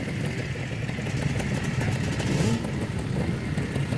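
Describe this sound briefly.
A group of vintage enduro dirt bikes running together, idling steadily with engines revving up now and then.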